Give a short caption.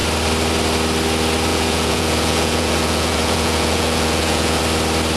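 Piston engine and propeller of a high-wing single-engine light aircraft in flight, heard inside the cabin as a loud, steady, unbroken drone.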